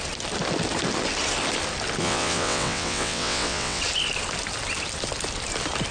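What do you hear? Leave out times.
Outdoor ambience of steady rain pattering, full of fine drop clicks.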